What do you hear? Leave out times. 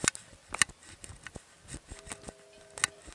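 Footsteps of hikers on a rocky mountain trail.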